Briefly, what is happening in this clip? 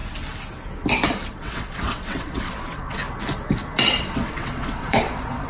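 Metal spoon stirring a rice mixture in a bowl, scraping softly and clinking against the bowl's side in a few sharp knocks.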